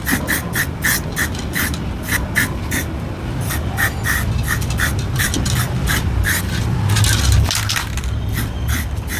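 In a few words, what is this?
spray can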